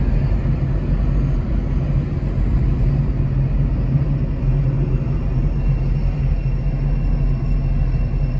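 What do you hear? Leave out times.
Suzuki car driving at speed, heard from inside the cabin: a steady low rumble of engine and tyre road noise.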